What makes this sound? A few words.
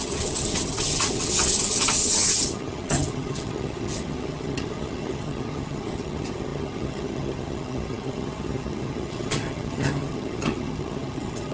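pepper grinder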